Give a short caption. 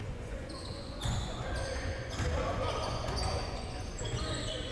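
Basketball game on a hardwood gym floor: the ball bouncing, sneakers squeaking in short high chirps, and players' indistinct voices, all echoing in the large hall.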